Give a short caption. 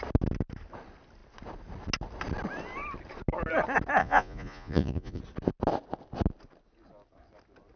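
Scattered knocks and clatter of gear against an aluminium boat while a spinning reel is worked to bring in a hooked pike, with a landing net in use.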